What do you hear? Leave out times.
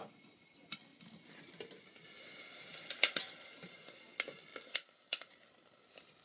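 A metal saucepan and its lid clattering and scraping on an electric stove, with many scattered clicks and knocks.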